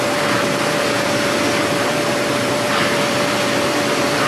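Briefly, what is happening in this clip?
A 5-axis CNC mill-turn machine rough-milling a Ti-6Al-4V titanium blisk with a ball end mill under flood coolant. It makes a steady whir and hiss from the spindle, the cut and the coolant spray.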